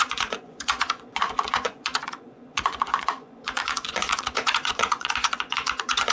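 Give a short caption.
Fast typing on Akko wireless mechanical keyboards, switching between the 65% 3068 with tactile Akko Orange switches and the 75% 3084 with tactile Gateron Orange switches. The key presses run as a dense, steady clatter.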